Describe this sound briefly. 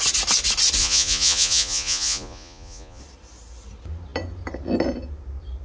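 Sandpaper rubbed by hand over a bare cast metal part in quick, even back-and-forth strokes, smoothing out surface imperfections.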